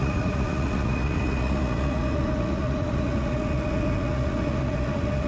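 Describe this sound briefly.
Helicopter in flight.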